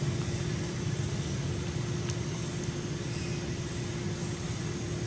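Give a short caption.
A steady low rumble with a constant mid-pitched hum running through it and a faint high steady tone above.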